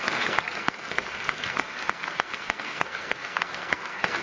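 Audience applauding, a dense clatter of many hands clapping at once.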